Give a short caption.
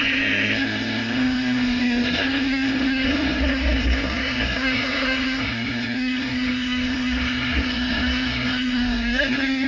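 Radical SR3-RSX race car's engine running hard, heard from the open cockpit over a heavy low rumble of wind and road noise. Its pitch changes sharply at a handful of gear changes.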